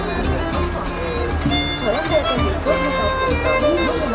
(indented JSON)
{
  "title": "Budapest, Vorosmarty Square, Christmas Fair 2010",
  "date": "2010-11-26 16:23:00",
  "latitude": "47.50",
  "longitude": "19.05",
  "altitude": "117",
  "timezone": "Europe/Budapest"
}